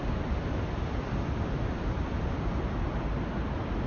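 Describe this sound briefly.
Heavy surf from a rough sea.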